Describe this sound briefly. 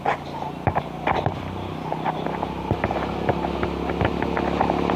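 A football being juggled on the foot.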